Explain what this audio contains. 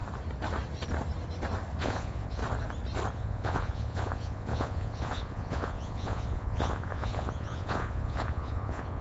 Sound effects > Human sounds and actions
footsteps cronching
Cronch Cronch Cronch! This human sure do be tramping through some dayum cronchy ground! A recording of footsteps over something crunchy, possibly gravel? I can't remember sadly. There are also lots of birds in the background.